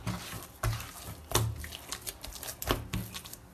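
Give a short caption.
Hand kneading a soft, wet yeast dough for msemen in a ceramic bowl.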